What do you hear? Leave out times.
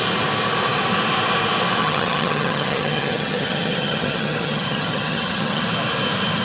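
Boeing 777-300ER's two GE90-115B turbofans running at low taxi power as the airliner turns onto the runway: a steady rush of jet noise with a constant whine.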